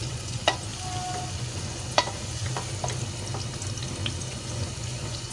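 Sliced bitter gourd (karela) frying in hot oil on a high flame, sizzling steadily as a wooden spoon stirs it. A few sharp knocks of the spoon against the pan stand out, about half a second in, midway and near the end.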